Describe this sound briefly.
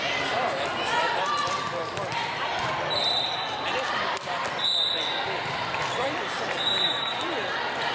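Volleyball hall ambience: the ball being hit and bouncing again and again, overlapping chatter and calls from players and spectators, and echoing in a large hall.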